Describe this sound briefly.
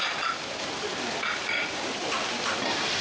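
Meat frying in hot oil in a wok over a high gas flame, a steady loud sizzle.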